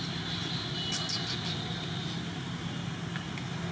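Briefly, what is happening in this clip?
Outdoor ambience: a steady low rumble under a thin, high, steady whine.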